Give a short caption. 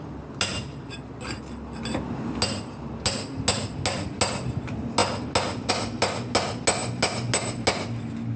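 Hand tools knocking at a concrete block wall.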